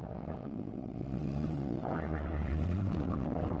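SUV engine running at low speed as it reverses a utility trailer, a low rumble that grows louder through the second half.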